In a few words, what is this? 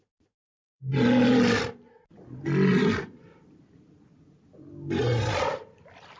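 walrus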